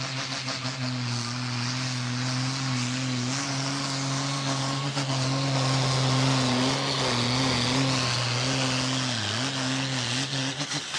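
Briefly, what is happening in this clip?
Single-turbo diesel engine of a 3.6-tonne Super Sport pulling tractor at full throttle on a pull against the brake sled: a steady deep engine note that grows louder.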